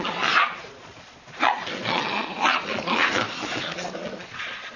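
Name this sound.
puppy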